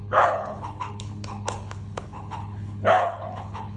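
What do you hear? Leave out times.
A corgi barking at chickens.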